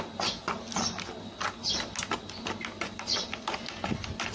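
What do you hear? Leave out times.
A white plastic ladle stirring thick batter with chunks of sweet potato and pumpkin in an aluminium bowl, clicking and clacking against the metal in quick, irregular knocks.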